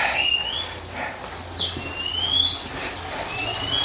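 Birds calling: about five short whistled notes, each sliding up or down in pitch.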